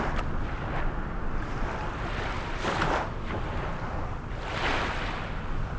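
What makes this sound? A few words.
waves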